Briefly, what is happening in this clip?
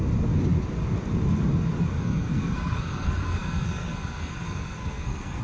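Street tram and road traffic: a steady rumble with a faint high whine.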